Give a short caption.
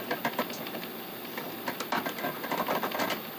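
Irregular small clicks and clatters of stiff copper wires and a plastic wire nut being handled and twisted together at a plastic electrical box, with a handful of sharper clicks scattered through.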